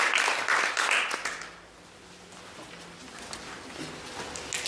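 Audience applause that dies away within the first two seconds, leaving quiet room tone with a faint knock near the end.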